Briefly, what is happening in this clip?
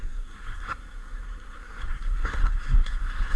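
Downhill mountain bike ridden fast down a wet dirt trail: wind buffets the helmet-mounted camera's microphone with a heavy, uneven rumble over the hiss of the tyres, and sharp knocks and rattles from the bike come through now and then as it hits bumps.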